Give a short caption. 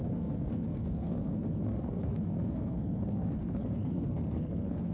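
Steady cabin rumble of a Boeing 737-800 rolling on the ground, heard from a window seat over the wing: the CFM56 engines running and the airframe and wheels rumbling, with no change in pitch or level.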